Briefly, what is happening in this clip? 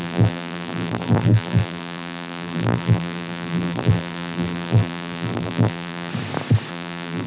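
Heartbeat with an irregular rhythm, the sign of an arrhythmia.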